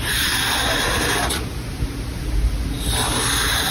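Marker drawing on a paper plate: two faint strokes, one lasting about a second near the start and another starting about three seconds in.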